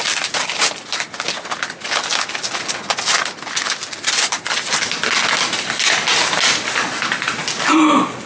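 Paper packaging crinkling and rustling in quick, irregular crackles as a wrapped plant is pulled from a cardboard box and unwrapped. A short vocal exclamation comes near the end.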